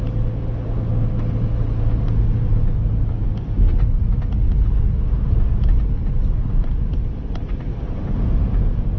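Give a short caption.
A vehicle driving along a dirt road, heard from inside the cab. The engine and tyres make a steady low rumble, with scattered small clicks and knocks.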